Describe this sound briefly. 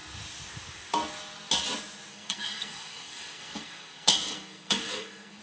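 Beef rendang being stirred in a pot.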